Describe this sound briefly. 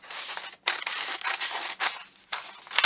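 Scissors snipping through a sheet of patterned paper, trimming a strip off its edge.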